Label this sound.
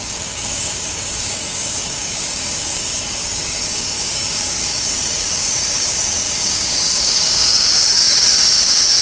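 insects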